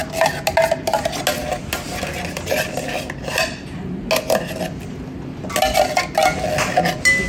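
A metal spoon scraping and clinking inside a tin can, scooping out thick peach pie filling: runs of quick scrapes and taps with a metallic ring, busiest at the start and again in the last few seconds.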